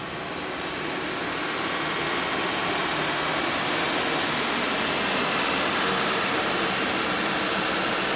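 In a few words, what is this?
engine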